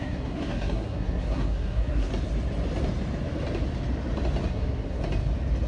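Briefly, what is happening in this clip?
Freight train's multi-chime air horn sounding over the rumble of the approaching lead diesel locomotive, NS 8103.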